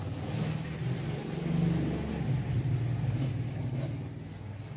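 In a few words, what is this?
engine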